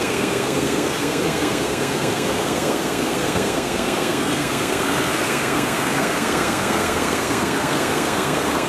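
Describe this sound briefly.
Whitewater rushing through a concrete canoe slalom channel.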